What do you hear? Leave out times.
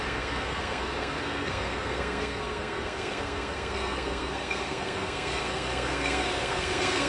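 Train running on rails.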